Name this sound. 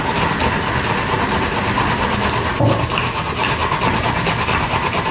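makeup brush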